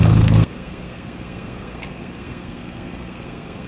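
A steady low hum that stops abruptly under a second in, leaving near silence for the rest.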